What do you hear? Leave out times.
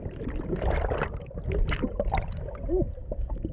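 A kayak capsizing.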